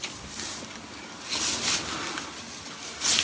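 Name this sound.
handling noise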